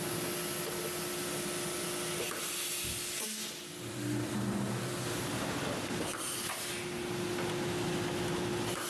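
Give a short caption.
Pneumatic blind-rivet puller run at about 90 psi, setting aluminium pulled rivets in an aluminium flaperon skin.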